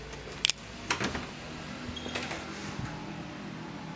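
Indoor room tone: a low steady hum with a couple of short sharp clicks about half a second in.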